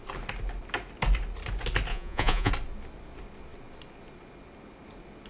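Computer keyboard typing: a quick run of key presses for about three seconds, then a few scattered clicks.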